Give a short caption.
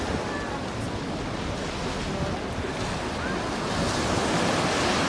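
Small waves washing onto a sandy beach.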